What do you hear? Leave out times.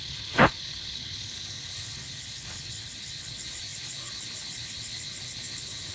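Steady chorus of insects buzzing high and unbroken.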